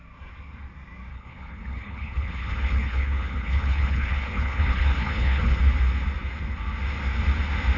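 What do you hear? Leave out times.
Wind rushing and buffeting over a helmet camera's microphone as a Suzuki V-Strom 650 dual-sport motorcycle rides a sandy dirt road, its V-twin engine under the wind.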